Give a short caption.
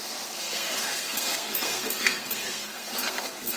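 Slotted steel spatula stirring water into a fried masala paste in a steel kadai, scraping and clicking against the pan now and then over a steady hiss.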